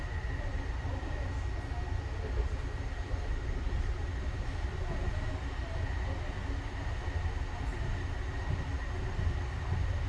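Interior running noise of a Yongin EverLine light rail car, a Bombardier ART 200 with a linear induction motor, travelling at speed. A steady low rumble of steel wheels on the rails runs under a thin steady high whine.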